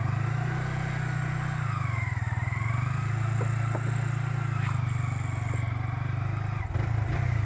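Motorcycle engine running steadily as it rides along a bumpy dirt track, with a fainter whine that dips and rises and a few light clicks around the middle.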